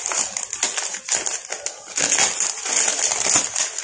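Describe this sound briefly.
Clear plastic bag holding small pebbles crinkling and rustling as it is handled and pulled out, with a few sharp clicks.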